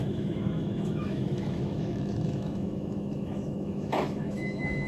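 Steady low hum of a Manchester Metrolink tram creeping into a stop, heard from inside. About four seconds in there is a sharp clunk, followed soon after by a steady high-pitched tone that carries on.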